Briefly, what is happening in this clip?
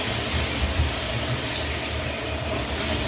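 Shower spray running steadily.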